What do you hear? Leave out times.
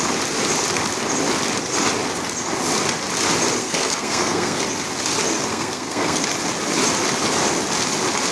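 Groundnut seed tumbling and rattling across a woven plastic sheet as two men lift and rock it, with the rustle of the sheet, a dense continuous patter. The seed is being mixed so the freshly sprayed seed-treatment coats every kernel.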